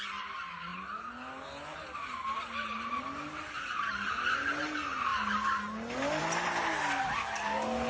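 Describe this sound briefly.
Car doing donuts.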